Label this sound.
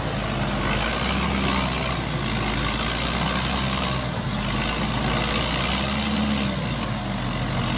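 diesel engine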